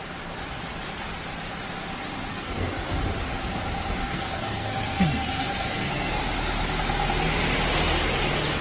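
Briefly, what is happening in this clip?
Steady rain falling on a city street while motor vehicles pass, their engines running and tyres hissing on the wet road.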